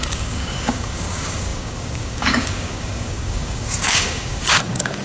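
A few light metal clinks and knocks from FD Mazda RX-7 transmission parts being handled and lifted off the shaft, the loudest about three and a half seconds in.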